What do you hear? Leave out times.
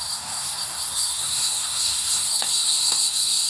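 A steady, shrill chorus of insects trilling, with scattered faint clicks.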